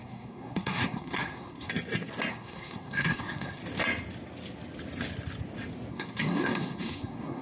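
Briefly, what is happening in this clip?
Old aluminium winding wire being pulled out of a WEG 1/2 hp pump motor's steel stator with pliers: irregular metallic clinks, clicks and short scrapes as the strands come free against the core and the pliers.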